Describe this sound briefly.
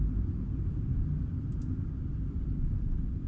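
Car driving at low speed, heard from inside the cabin: a steady low rumble of engine and tyres on the road, with a few faint ticks.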